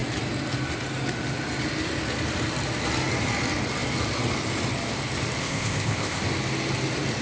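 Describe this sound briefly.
Märklin H0 model of a BR 74 tank locomotive running steadily with a train of open freight wagons: the electric motor whirs steadily under a fine, rapid clicking of wheels on the track.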